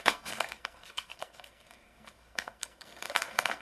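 Foil blind-bag packet crinkling in a child's hands as she opens it: a run of sharp crackles with a short lull about halfway through.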